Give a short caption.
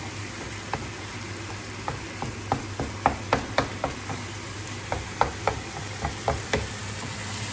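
Lamb mince sizzling steadily in a pan as it browns in its own juices without added water.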